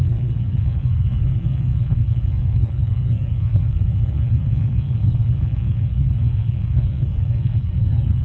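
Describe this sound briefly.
A steady low rumble with a faint hiss above it, continuous and unchanging, as picked up by an outdoor nest camera's microphone.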